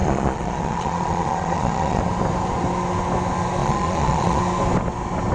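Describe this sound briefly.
A ship's engines running as the ship pulls away from the quay.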